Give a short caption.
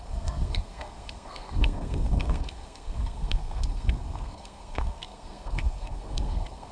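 Wind buffeting the microphone of a head-mounted camera high in the open air.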